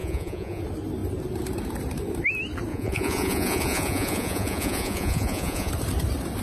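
A flock of pigeons taking off together: a burst of wing flapping starting about two and a half seconds in, loudest for a second or so and then thinning out as the birds fly up. Just before it comes a short rising whistle and a sharp snap.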